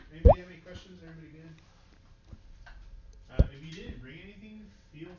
Sound effects > Natural elements and explosions
Water Droplet (made by me)
Quick water droplet sound created by flicking/lightly tapping my cheek and somewhat whistling/breathing in at the same time. Captured on an SM58.
droplet, nature, water